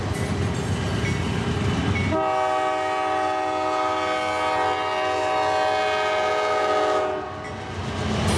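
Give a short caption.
Freight train of hopper cars rolling past, a steady rumble and clatter of wheels on rail.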